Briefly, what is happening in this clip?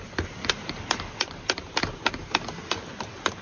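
Hand potato masher pounding boiled potatoes in a stainless steel pot.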